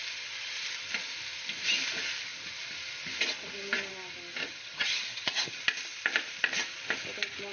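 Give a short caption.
Pork belly pieces frying in a pan, a steady sizzle, with tongs clicking and scraping against the metal as the meat is turned.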